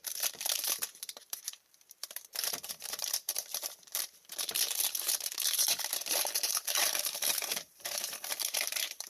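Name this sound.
foil wrapper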